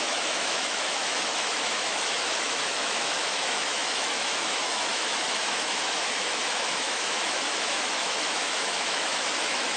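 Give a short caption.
White water of a mountain stream cascading over boulders: a loud, steady rush.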